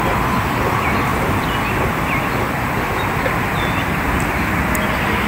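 Steady outdoor background noise with a few faint, short bird chirps now and then.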